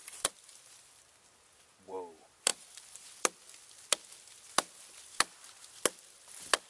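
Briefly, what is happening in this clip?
GRIP fiberglass-handled camping hatchet chopping into a small fallen log: one blow.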